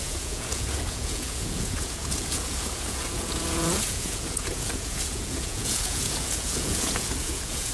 cows chewing grass in Vorumaa